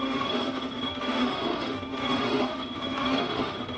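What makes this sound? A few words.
construction hoist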